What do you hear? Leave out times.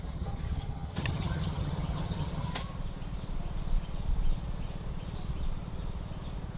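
Jungle ambience.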